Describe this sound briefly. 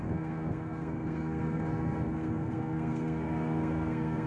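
Speedboat outboard motor running steadily at speed while towing a banana boat, an even engine hum over the rush of water, with wind on the microphone.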